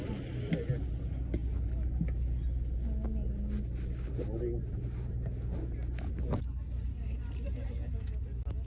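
Coach bus engine running with a steady low hum, heard from on board, with a few knocks from footsteps and handling about a half, one and a half and six and a half seconds in.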